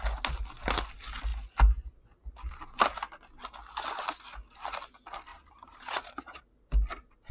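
A cardboard hobby box of SP Authentic hockey cards being torn open, its lid flipped back and its foil-wrapped packs crinkling and rustling as they are pulled out by hand. Near the end come two short knocks as the packs are set down on the table.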